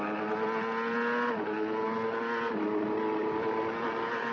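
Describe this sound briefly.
Race motorcycle engine heard from an onboard camera on the bike, with wind rushing over the microphone.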